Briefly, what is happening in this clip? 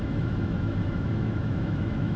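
Cabin noise of a Boeing 767-400ER in its climb after takeoff, heard beside the wing: the GE CF6-80C2 turbofan engines and airflow make a steady deep rumble with a couple of constant whining tones.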